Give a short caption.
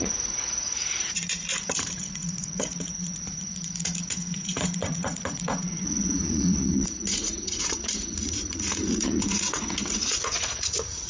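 A table knife clicking and scraping against scallop shells in a plastic tray as the shells are pried open.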